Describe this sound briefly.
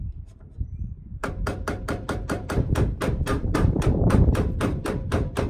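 Ratchet wrench clicking in rapid, even runs as it works the clamp bolt out of the steering shaft's splined coupler at the steering gear.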